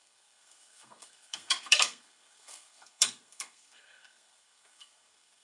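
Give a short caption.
Half-inch ratcheting wrench clicking rapidly as bolts holding the belt guard are backed out.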